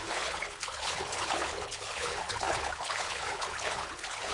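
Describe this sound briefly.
Water splashing and trickling without a break, with many small splashes throughout.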